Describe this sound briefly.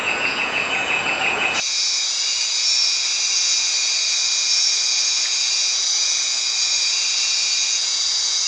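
Jungle insects calling in a steady chorus.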